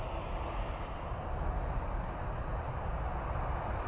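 Jet airliner engines running at an airport: a steady rumble with a broad, even hiss of jet noise, swelling slightly after the first second.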